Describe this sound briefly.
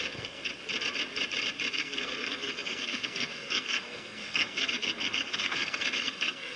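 Office machines clattering with rapid runs of keystrokes, including an electric typewriter. The clatter comes in bursts with short pauses between them.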